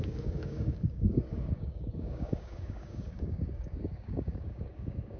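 Low, uneven rumble of wind buffeting a handheld microphone, broken by irregular soft thumps from the camera being handled and moved.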